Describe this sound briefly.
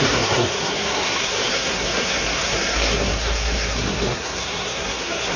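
Heavy road-construction machinery working gravel.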